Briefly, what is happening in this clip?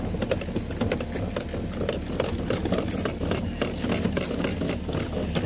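Case TV450 compact track loader travelling with a loaded pallet on its forks: the diesel engine runs steadily under a rapid rattling clatter from the rubber tracks and undercarriage.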